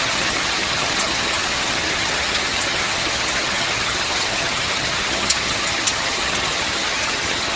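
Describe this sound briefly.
Steady rain hissing down on roofs and a flooded yard.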